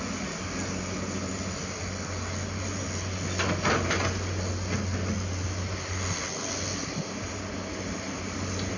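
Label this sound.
dump truck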